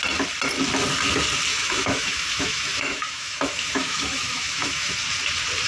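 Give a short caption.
Mutton pieces sizzling as they fry in oil in a pressure cooker, with a steel ladle scraping and clinking against the pot as it stirs them. The sizzle is a steady hiss, broken by frequent short scrapes and knocks of the ladle.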